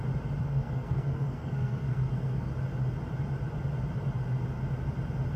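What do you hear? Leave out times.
Steady low drone inside the cabin of a Boeing 717-200, from its rear-mounted Rolls-Royce BR715 turbofan engines and airflow, unchanging throughout.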